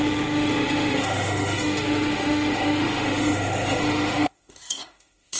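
Drill press running steadily with a small tool spinning in its chuck while a small stainless steel part is held against it, an even motor hum throughout; the sound cuts off suddenly about four and a half seconds in, followed by a couple of faint knocks.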